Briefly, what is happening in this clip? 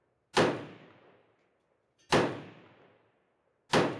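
Norinco MAK-90 Sporter semi-automatic rifle in 7.62x39mm firing slow, single aimed shots.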